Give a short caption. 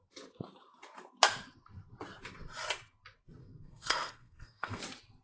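Handling noises on a workbench.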